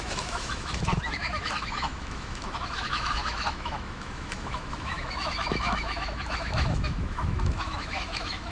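A flock of greylag geese calling while grazing: four bursts of chattering honks, with a few low thumps among them.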